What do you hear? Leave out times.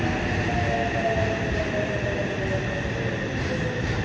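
Yokohama Municipal Subway 3000R-series train heard from inside the car while slowing. The whine of its Mitsubishi IGBT-VVVF inverter and traction motors falls steadily in pitch, and the wheel and track rumble fades, as the train brakes for the next station.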